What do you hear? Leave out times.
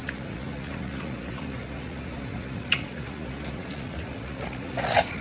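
Shaved ice crunched and squished between the teeth in irregular crisp bites, with a few louder crunches.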